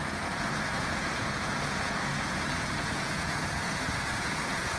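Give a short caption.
New Holland T6.120 tractor's four-cylinder diesel running steadily.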